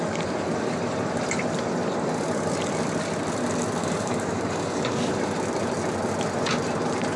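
Steady hum of a sport-fishing boat's engine idling, with a few light clicks, the sharpest near the end.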